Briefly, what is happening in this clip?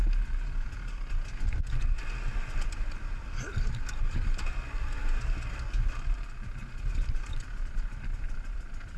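Enduro motorcycle ridden slowly along a rough dirt and rock trail, its engine running at low revs under a steady low rumble.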